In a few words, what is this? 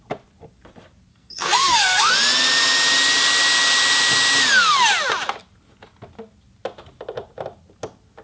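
cordless drill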